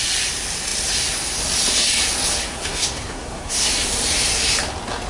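Two long hissing sprays from a hand-held spray nozzle at the workbench. The first lasts about two and a half seconds; the second, about a second later, lasts about a second.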